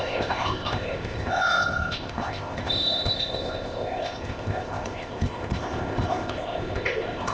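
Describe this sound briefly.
Football being kicked and bouncing on a hard outdoor court in sharp knocks, under players' shouting voices.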